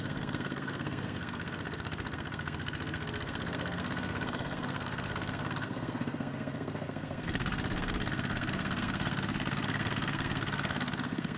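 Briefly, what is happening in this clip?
Single-cylinder diesel engine of a two-wheel walking tractor running under load as it pulls a trailer of rice sacks through deep mud, its speed rising and falling as it labours. The sound changes abruptly a few times as the shots change.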